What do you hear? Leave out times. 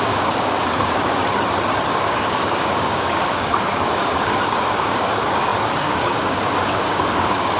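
A stream rushing steadily: an even, unbroken hiss of running water.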